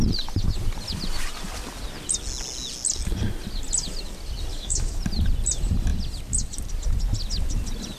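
Wild birds calling with many quick, high, falling chirps, over an irregular low rumbling that eases off near the end.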